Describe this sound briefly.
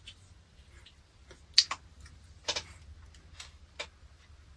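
Scattered light clicks and taps of small tools and wooden parts being handled on a workbench.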